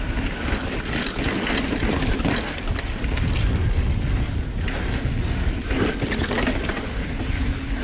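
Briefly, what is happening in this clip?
Kona Honzo ST hardtail mountain bike rolling fast down a dirt trail: a steady rumble of tyres and wind on the camera's microphone, with frequent clicks and clatters from the bike over bumps.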